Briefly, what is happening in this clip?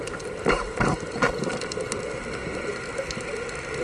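Scuba regulator breathing heard underwater.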